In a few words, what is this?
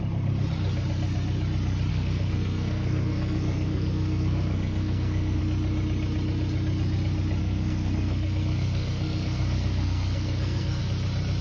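boat engine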